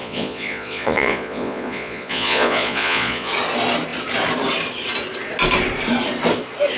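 A metal ladle stirring and scraping around a cooking pot, with a few sharp knocks against the pot and a longer stretch of scraping in the middle.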